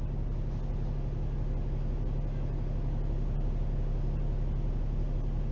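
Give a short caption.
Double-decker bus's diesel engine idling steadily, heard from inside on the upper deck while the bus waits in traffic.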